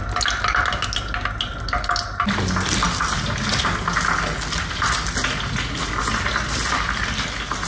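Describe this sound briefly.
Panko-coated bread dough deep-frying in hot oil: a steady sizzle full of fine crackles.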